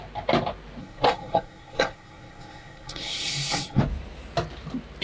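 Hard plastic clicks and knocks from a Polti Forzaspira C110 vacuum cleaner's lid, handle and body being handled and fitted together: a handful of separate taps, the sharpest about a second in, with a brief hiss a little past halfway.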